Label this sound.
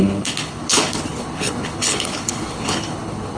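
plastic wrapper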